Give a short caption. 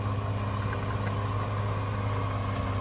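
CAT D6R XL crawler bulldozer's diesel engine running as the dozer works, its speed rising and falling.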